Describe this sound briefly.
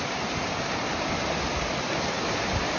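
Fast, shallow river rushing over rocks and boulders, a steady noise of whitewater, with wind gusts buffeting the microphone.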